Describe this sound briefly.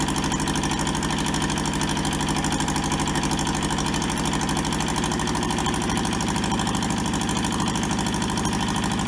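Diesel engine of a Toyota SDK4 skid steer running steadily at idle.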